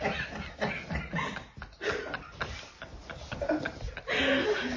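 Golden Retriever puppy's claws ticking and tapping irregularly on a wooden floor, quietly, with a breathy sound about four seconds in.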